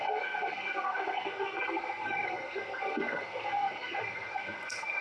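Steady background hum of ambient noise, with a small click about three seconds in and a brief hiss near the end.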